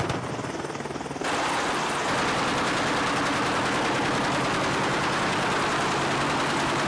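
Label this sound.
helicopter, autocannon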